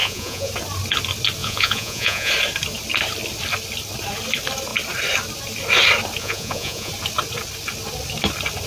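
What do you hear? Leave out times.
A person chewing and crunching fried eggplant fritter and rice, close to the microphone. Many short, irregular wet clicks and crunches run throughout.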